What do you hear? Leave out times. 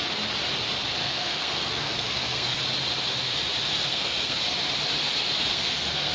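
Heavy rain falling steadily as a constant, even hiss over a wet road.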